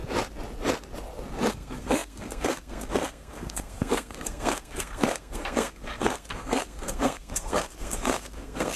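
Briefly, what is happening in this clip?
Close-miked chewing of compacted shaved-ice chunks.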